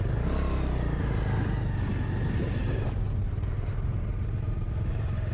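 A two-wheeler's engine running steadily while riding, under a loud low rumble.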